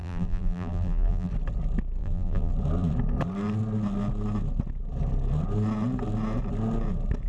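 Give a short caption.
Stand-up jet ski engine revving up and down again and again with the throttle.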